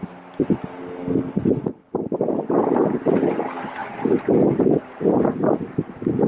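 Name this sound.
footsteps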